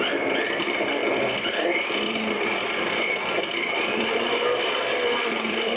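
Electric mixer grinder running steadily, blending a chocolate milkshake in its jar.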